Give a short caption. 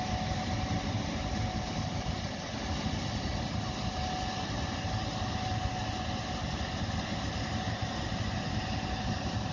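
Gleaner S67 combine harvester running steadily under load while harvesting soybeans: a low engine drone with a steady whine above it and a constant machinery rush.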